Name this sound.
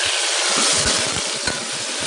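frying vegetables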